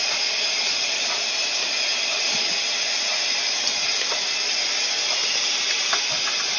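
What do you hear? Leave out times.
Tap water running with a steady hiss into a sink through a multi-balloon water balloon filler, with a few faint ticks.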